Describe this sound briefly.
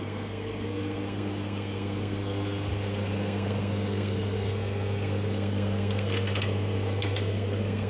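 Aquarium pump running with a steady electrical hum over a hiss of moving water.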